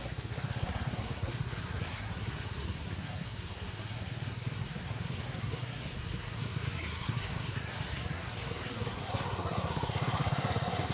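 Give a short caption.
A steady low motor rumble throughout.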